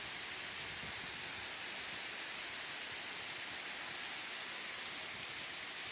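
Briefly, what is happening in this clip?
Waterfalls pouring into a rock pool: a steady rush of falling water.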